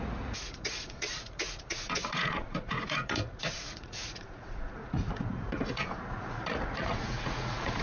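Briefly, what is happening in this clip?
Water running.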